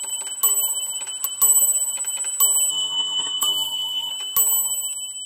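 Clock ticking about once a second with a thin ringing tone behind it. Near the end the ticking gives way to a fast rattle of clockwork, ending in a single sharp strike that rings out.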